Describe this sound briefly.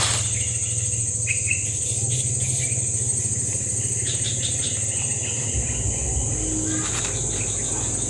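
A steady, high-pitched drone of insects.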